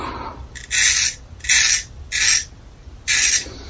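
Straight razor blade scraping through lathered stubble on the neck and chin, in four short strokes a little under a second apart.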